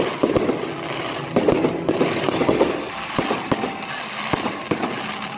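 Aerial fireworks display: shells bursting overhead with irregular sharp bangs, several in quick succession, over a continuous crackle.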